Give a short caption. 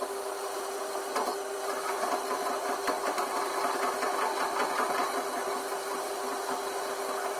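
Metal lathe running with a steady hum as it spins a copper pipe.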